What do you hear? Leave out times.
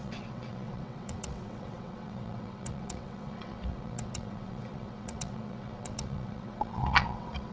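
Scattered computer keyboard keystrokes and mouse clicks, a few at a time with pauses between, over a steady low hum.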